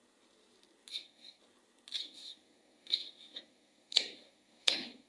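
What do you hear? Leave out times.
Kitchen knife cutting through green bell pepper on a plastic cutting board.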